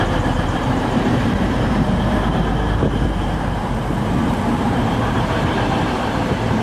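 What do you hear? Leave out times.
Class 185 Desiro diesel multiple unit running alongside the platform.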